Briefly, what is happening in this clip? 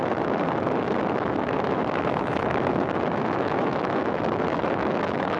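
Steady wind rushing over the microphone of a vehicle moving along a road, with engine and road noise mixed in beneath it.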